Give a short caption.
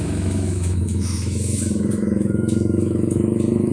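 Passenger train passing with a steady rumble.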